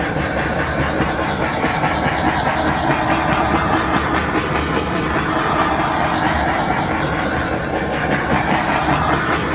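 Handheld butane torch flame hissing steadily as it is swept over wet acrylic pour paint to pop the air bubbles in it; it cuts off suddenly at the very end.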